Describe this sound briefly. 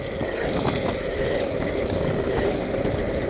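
Longboard wheels rolling on asphalt.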